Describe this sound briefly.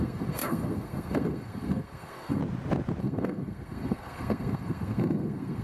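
Wind buffeting the microphone, broken by a few sharp clicks of an 8 iron striking golf balls off turf.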